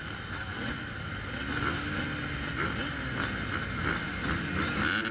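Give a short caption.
Yamaha YZ125 two-stroke motocross engine revving hard up and down through the gears, heard from the rider's own bike.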